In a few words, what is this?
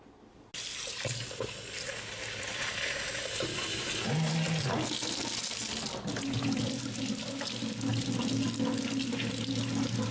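water tap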